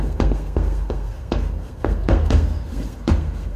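Chalk writing on a blackboard: a series of sharp, irregular taps and short scrapes as the letters are written.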